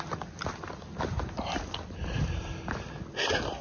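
Footsteps of a hiker walking on a dirt trail strewn with dry fallen leaves, a faint, uneven crunch of steps. Near the end there is a short rush of noise.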